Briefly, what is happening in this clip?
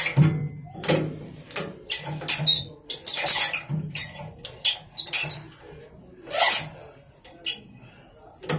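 Metal control lever in a locomotive cab worked back and forth by hand, giving a run of irregular clicks, clunks and squeaks.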